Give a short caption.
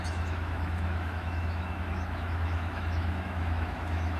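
Diesel locomotive engine running with a steady low drone while a locomotive-hauled passenger train shunts slowly through the yard.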